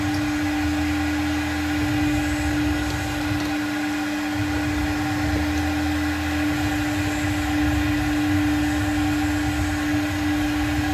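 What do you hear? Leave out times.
CNC router spindle running at a steady high pitch while its bit cuts a black sheet, with cutting noise over the whine.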